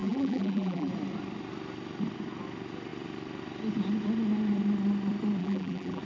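A portable generator's engine running steadily under a voice that calls out in long, drawn-out tones, first at the start and again about three and a half seconds in.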